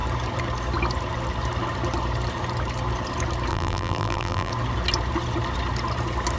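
Aquarium water trickling and splashing steadily, as from a filter return, over a steady low hum, with a few faint ticks.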